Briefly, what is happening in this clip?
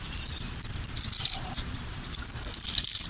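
Rustling and crackling of a wet nylon cast net being handled and shaken out by hand, in scattered short bursts. Three short high-pitched calls come through.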